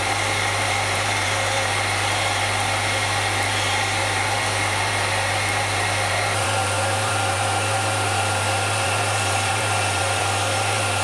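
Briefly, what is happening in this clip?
Belt-driven cutter spindle and its electric motor on a Schaublin 102 lathe, running steadily to cut clock wheel teeth. A constant hum with several steady whining tones, its character changing slightly a few times.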